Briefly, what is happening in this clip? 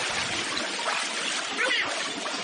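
Pool water splashing and sloshing as children wade and move about in it.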